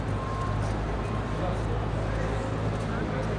Barcelona, Avinguda del Portal de l´ Angel, vor dem El Corte Ingles mit der quietschenden Tür